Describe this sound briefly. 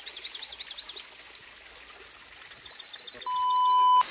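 TV-static glitch transition effect.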